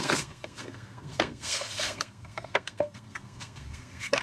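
Hands rummaging in a cardboard box of tools and plastic cases, with irregular clatter, knocks and scraping as things are shifted about.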